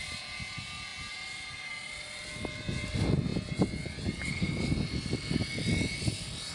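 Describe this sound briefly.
Radio-controlled scale CV-22 Osprey tiltrotor model on a Rotormast rotor system, flying overhead: a steady high whine from its rotors, rising and falling slowly in pitch as it passes.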